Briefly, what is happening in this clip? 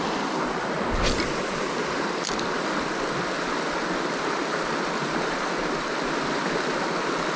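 Steady rush of a river running fast over rocks into a pool.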